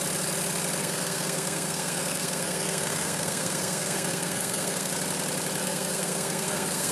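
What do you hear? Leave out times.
Electric motor of a National NA-250T washing machine running with a steady hum.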